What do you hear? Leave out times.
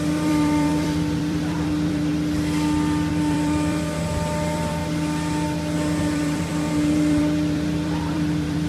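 3-axis CNC router with its spindle and dust extraction running as it routes grooves into a wooden door panel. A steady machine hum.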